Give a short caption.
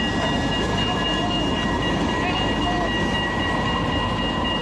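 City trams running on street tracks.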